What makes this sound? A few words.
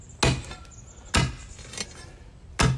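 rock bar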